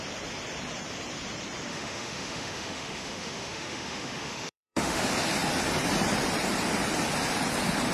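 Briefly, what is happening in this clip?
Muddy floodwater of a wadi in spate rushing steadily, a continuous noise of fast-flowing water.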